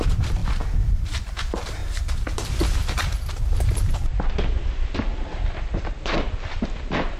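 A self-defence scuffle and heavy-bag work: feet scuffling, a run of sharp knocks from strikes and grabs, and short vocal grunts or hard breaths from the fighters, several of them near the end.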